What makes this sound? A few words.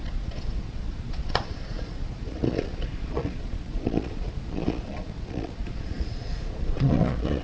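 chewing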